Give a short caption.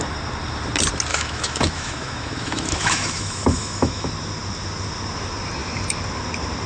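Scattered light clicks and knocks of fishing tackle and rod against a plastic fishing kayak as an angler casts and reels in, over a low steady rumble.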